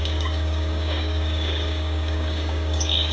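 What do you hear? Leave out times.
Outdoor ambience.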